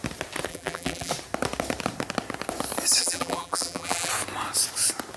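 Fingernails tapping rapidly on a cardboard box of disposable face masks: a dense, irregular run of light taps, with a few soft hissy patches in the second half.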